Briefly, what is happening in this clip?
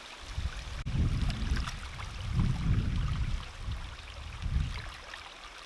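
Steady rush and trickle of a small stream.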